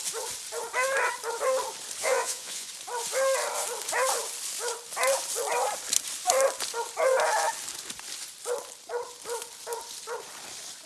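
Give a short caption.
Beagle hounds giving voice on a track.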